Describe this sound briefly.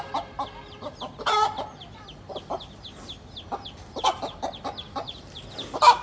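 Domestic hen giving loud, spaced alarm squawks and clucks, with bursts of wing flapping, as she fights off a cobra to defend her chicks. The chicks peep throughout in quick, high, falling cheeps.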